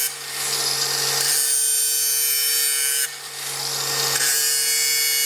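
DeWalt cordless angle grinder with a 1/8-inch grinding disc, grinding a flat land onto the beveled edge of a steel plate: a steady motor hum under a high, screeching grind. The grind eases twice, about half a second and three seconds in, as the disc briefly lifts off the steel, then bites again.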